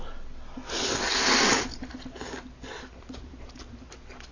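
A person blowing on a chopstick-load of hot jjamppong noodles to cool them: one breathy rush of air lasting about a second, followed by a few faint small clicks.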